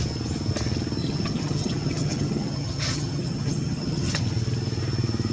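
A small engine running steadily, with a thin high-pitched tone held above it and scattered light clicks.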